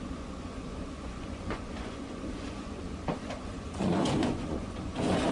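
A window being slid open: two loud scraping pushes about three and a half and five seconds in, with a few light clicks, over a steady low background hum.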